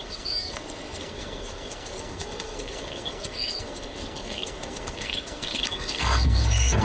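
Small birds chirping, short repeated calls over faint outdoor hiss. About six seconds in, a louder stretch of low rumbling starts, with a pitched animal call near the end.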